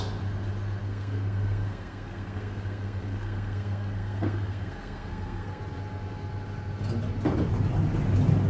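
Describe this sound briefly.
Schindler passenger elevator travelling, with a steady low hum from the car and a few knocks and clunks along the way.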